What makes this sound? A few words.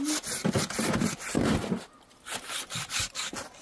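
scraping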